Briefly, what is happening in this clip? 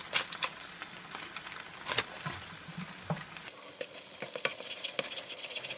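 Thick crab and egg rice porridge sizzling in a nonstick frying pan while a spatula stirs it, with many short scrapes and knocks of the spatula against the pan.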